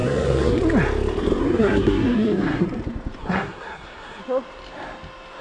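KTM 300 XC-W two-stroke dirt bike engine revving up and down under load as it works through deep snow, then backing off and going quiet about three and a half seconds in. A short 'oh' near the end.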